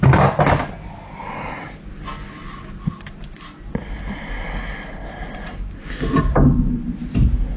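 Metal brake caliper parts being handled and knocked together. A loud clatter comes right at the start, then scraping and rubbing, and a run of clunks and knocks over the last few seconds.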